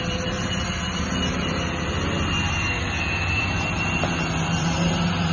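Steady low machinery hum from a running engine or motor, a little louder toward the end.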